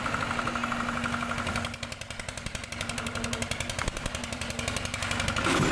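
Drum concrete mixers running, faint: a rapid, even mechanical pulsing over a steady low hum.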